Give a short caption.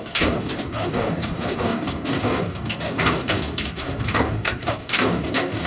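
CNC rebar stirrup bending machine starting up abruptly and running, feeding steel wire through its straightening rollers and bending it into square stirrups: a steady mechanical clatter with rapid clicks and knocks.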